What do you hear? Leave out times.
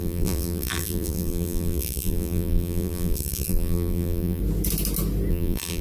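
Ratchet torque wrench clicking on cylinder head bolts as they are tightened to the first-stage 10 Nm: short runs of quick ratchet ticks and scattered clicks.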